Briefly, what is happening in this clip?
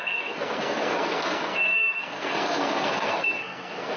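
Earthquake simulator running a magnitude 8 Tokai earthquake scenario as felt on a high-rise 30th floor.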